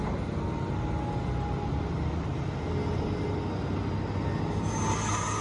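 Caterpillar 6040 hydraulic mining shovel and a large haul truck running under load: a steady, dense low machinery rumble. About four and a half seconds in, a higher whine joins over a steady hum.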